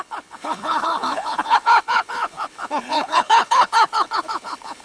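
Two men laughing loudly with their mouths wide open, a fast run of 'ha-ha' syllables, about four or five a second, their voices overlapping. It is deliberate, forced laughter done as a laughter exercise.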